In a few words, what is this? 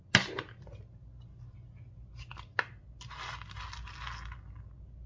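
slime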